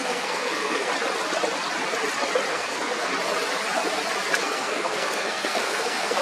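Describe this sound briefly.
Steady rush of flowing river water.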